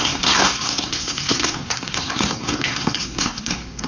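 Foil wrapper of a Pokémon TCG booster pack crinkling as it is torn open and handled, loudest in the first second and thinning out towards the end.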